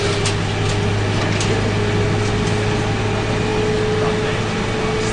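Onboard sound of a 313 series 2500-subseries electric train: a steady low hum under a held electric tone that steps up slightly in pitch about two seconds in, with a few faint ticks.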